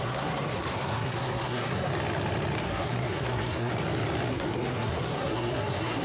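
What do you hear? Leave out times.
Engines of several demolition derby cars running, a loud, steady engine noise as the cars idle and pull slowly past one after another.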